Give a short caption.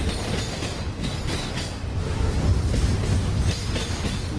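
Freight cars of a Union Pacific manifest train rolling past close by: a steady low rolling noise of steel wheels on rail, with a constant run of rapid clicks from the wheels over the track and a high metallic hiss on top.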